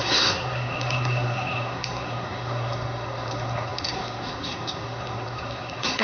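Pliers cutting through an ESC's motor wire: one sharp snip about five and a half seconds in, with a lighter click about a second later, over a faint low hum.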